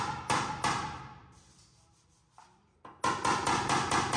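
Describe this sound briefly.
Quick series of sharp metallic taps on sheet metal, each ringing briefly.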